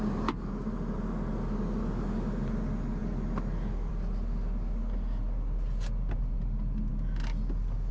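John Deere 350G excavator's diesel engine idling steadily, with a sharp click of the cab door latch about half a second in and a few lighter clicks and knocks later as the operator settles into the cab.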